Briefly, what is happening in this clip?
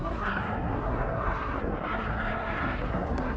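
Steady rumble of wind buffeting the microphone and bicycle tyres rolling over dirt and gravel at race speed, with scattered small clicks and rattles.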